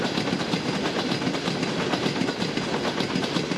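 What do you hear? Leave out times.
A long freight train of loaded open wagons rolling past behind two ST44 'Gagarin' diesel locomotives, the wheels clattering steadily over the rail joints under the continuous engine and rolling rumble.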